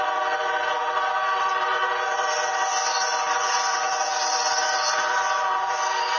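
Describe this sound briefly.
Freight cars rolling past with steady wheel-and-rail noise, while a diesel locomotive's air horn sounds a long blast, a short one.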